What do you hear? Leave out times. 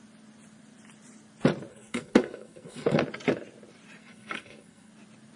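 Weathered wooden boards knocking and clattering as they are handled and laid on other boards.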